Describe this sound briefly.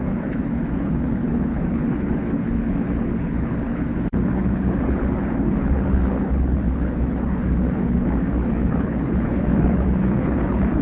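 Vickers Wellington bomber's twin engines droning steadily in flight.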